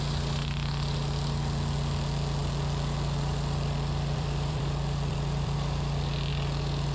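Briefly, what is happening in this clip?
Commercial pressure-washing rig's engine running steadily, with the hiss of high-pressure water spraying on concrete.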